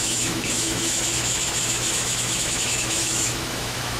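Stylus tip rubbing across an iPad Pro's glass screen in a run of short scratchy brush strokes. The strokes come faster near the end and stop about three and a half seconds in.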